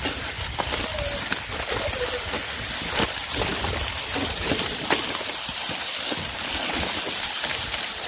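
Meat skewers sizzling on foil over a charcoal grill: a steady hiss scattered with small crackles and pops.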